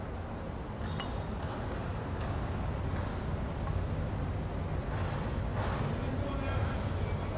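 Background noise of a large indoor gym: a steady low rumble with faint, distant voices.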